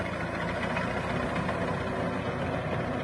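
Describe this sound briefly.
Tractor engine running and driving a front-mounted wheat reaper cutting standing wheat, with a dense mechanical clatter.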